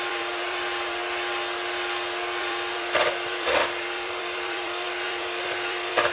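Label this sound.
hand mixer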